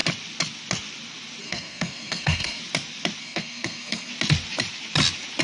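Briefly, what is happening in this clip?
Batoning with an Extrema Ratio Doberman fixed-blade knife.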